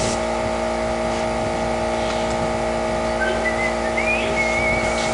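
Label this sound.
airbrush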